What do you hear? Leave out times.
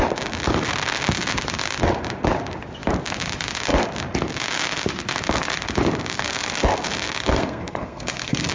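Fireworks going off.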